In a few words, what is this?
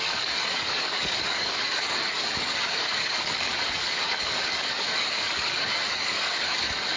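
rain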